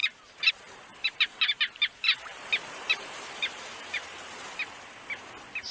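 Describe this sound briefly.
A flock of South American terns calling.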